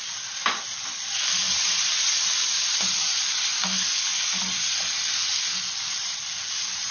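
Vegetables sizzling in hot olive oil in a frying pan as freshly added chopped tomatoes are stirred in with a wooden spoon. A sharp tap comes about half a second in, then the sizzle grows louder, with soft knocks of the spoon against the pan.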